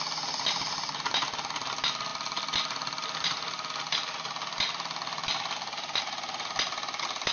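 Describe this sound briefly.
Fleischmann overtype toy steam engine running and driving a line shaft and tin workshop models by belts. It makes a steady hissing whirr.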